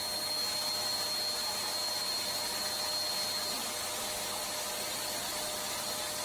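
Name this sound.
balloon pump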